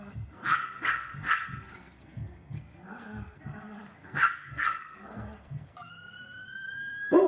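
A small dog barking in short sharp yaps, three in quick succession and then two more. Then a dog howling in one long, loud howl that slowly falls in pitch.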